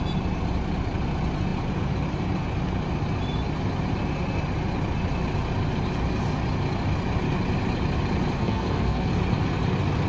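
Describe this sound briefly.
Volvo B9R coach's rear-mounted diesel engine idling.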